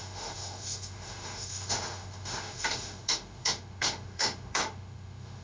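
Metal hand tools striking and clicking against a Yamaha YZ80 dirt bike's engine during disassembly: five sharp metallic clicks, about three a second, some ringing briefly, over a steady low hum.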